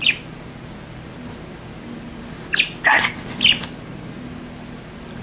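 Budgerigar giving a few short chirps: one brief chirp just after the start, then a cluster of three or four about two and a half seconds in, the loudest a quick call sliding downward.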